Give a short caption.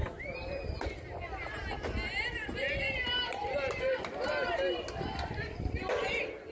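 Children's voices shouting and chattering at a youth baseball game, with a few sharp pops.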